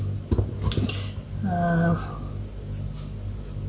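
A few light clicks and taps from small craft items and tools being handled on a tabletop, with a brief hummed vocal sound from a woman about halfway through. A faint steady low hum runs underneath.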